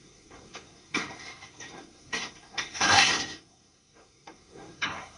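Kitchen clatter of plates and utensils clinking and knocking. About three seconds in comes the loudest sound, a short sizzling hiss from potatoes frying in a pan.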